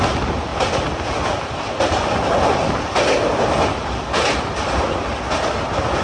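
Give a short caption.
Indian Railways passenger train running at speed, heard from an open coach door: the wheels clatter over rail joints in a steady rush.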